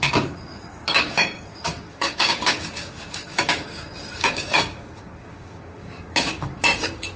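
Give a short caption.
Hard objects clinking and knocking together in a quick irregular run of sharp clicks.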